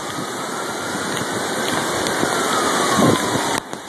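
Hurricane wind and rain on a phone microphone: a steady rushing noise that builds gradually, with a faint whistle falling slowly in pitch through it. A single sharp click near the end.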